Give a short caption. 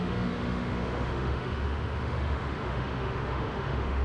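City street traffic: a steady wash of passing vehicles.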